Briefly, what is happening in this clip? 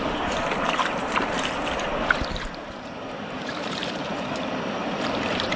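River water splashing and dripping over the steady sound of the flowing river.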